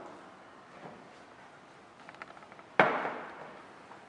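Glassware knocked down onto a hard tabletop: a sharp knock at the very start and a louder one about three seconds in, each with a short ringing decay, with a few light clicks of glass being handled just before the second.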